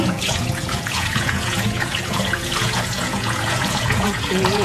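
Tap water running steadily into a bowl in a stainless steel sink, splashing as a hand rubs and squeezes sliced pork liver in it, rinsing off the flour.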